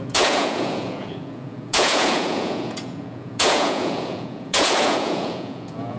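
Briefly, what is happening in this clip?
Glock 17 pistol fired slowly.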